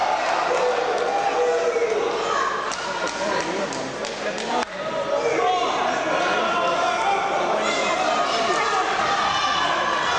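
Many indistinct voices of a seated audience chattering in a large hall, with a run of sharp knocks a few seconds in.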